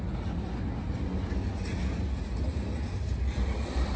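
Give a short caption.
Freight train of open-top gondola cars rolling past: a steady low rumble of steel wheels on the rails, with a few sharp clicks as wheels cross rail joints.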